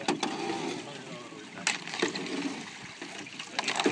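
A few sharp knocks on an aluminium jon boat as a paddle is handled and paddling begins, the loudest about two seconds in.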